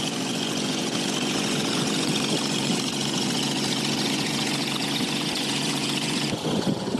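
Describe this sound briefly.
Megola 640's five-cylinder rotary engine, built into the front wheel, running as the motorcycle is ridden.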